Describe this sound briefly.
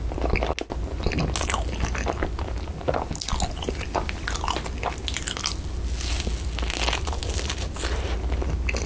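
Close-miked eating of a soft cream bun filled with fresh whipped cream: bites and chewing with many short clicking and smacking mouth noises.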